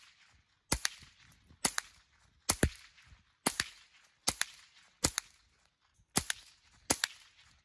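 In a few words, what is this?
rifle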